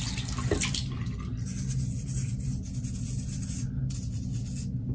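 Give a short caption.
A toothbrush scrubbing the screen of a faucet aerator at a wet sink, to brush out mineral deposits.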